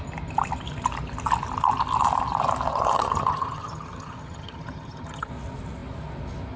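Coffee poured from a glass carafe into a mug, a splashing pour that runs from about half a second to four seconds in and then tails off into a few drips.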